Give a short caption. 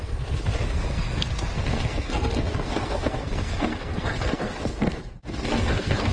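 Wind buffeting the microphone with scattered rattling clicks from a mountain bike riding a rough trail.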